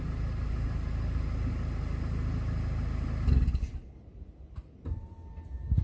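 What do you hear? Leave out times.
Suzuki Swift's exhaust at the tailpipe with the engine idling steadily.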